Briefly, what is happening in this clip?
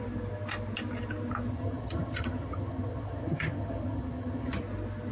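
Clicks and taps of a CPU and its heatsink being set into the socket of a Dell PowerEdge M610 blade's system board.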